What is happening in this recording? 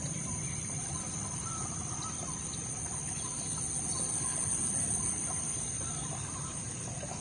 Soundscapes > Nature
Flowing water, chirping insect and/or frog sounds as well as some bird calls audible at a small rice field on Bali. Recorded Jan 11, 2025 in Ubud, Bali, Indonesia using a Moto G34, no editing.
animals, bali, bird, birds, chirp, chirping, flow, frogs, insects, nature, soundscape, ubud